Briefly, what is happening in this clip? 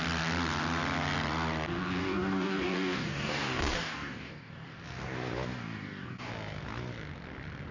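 Motocross bikes racing on a dirt track, engines revving up and dropping back again and again as riders accelerate and shift.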